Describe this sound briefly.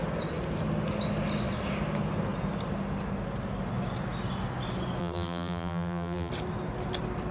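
Wild birds chirping a few short times over a steady outdoor background hum.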